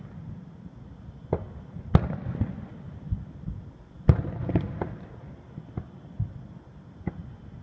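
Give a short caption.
Aerial firework shells bursting.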